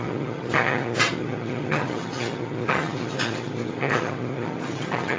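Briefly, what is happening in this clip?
Hair-cutting scissors snipping hair in short, irregular clicks, over a steady low hum. The scissors are dull enough to need sharpening.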